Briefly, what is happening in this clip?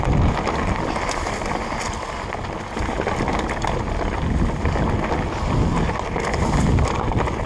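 Trek Slash 8 mountain bike riding down a rocky dirt singletrack: knobby tyres rolling over dirt and stones, with the rattle of the bike. The noise stays steady for most of the time.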